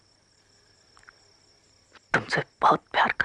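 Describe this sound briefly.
A steady high chirring of crickets in the background, broken by short bursts of a person's voice.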